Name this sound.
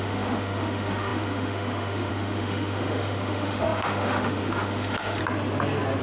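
bait wrapping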